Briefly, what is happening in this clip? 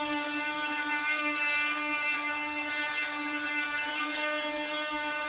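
Wesco oscillating multi-tool running steadily with a pitched whine while its pad works a wooden carving.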